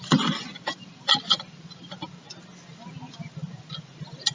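A few sharp clicks and knocks, one about a third of a second in, two just over a second in and a quick run near the end, from pipe, chain and fittings being handled at a borewell casing while a submersible pump is lowered into it.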